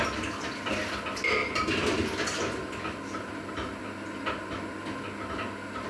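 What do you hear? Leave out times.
Dishes clattering in a kitchen sink during washing-up.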